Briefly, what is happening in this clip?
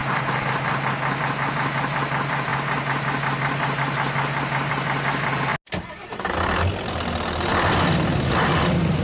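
A large vehicle's engine idling steadily with an even low hum and rapid regular pulsing.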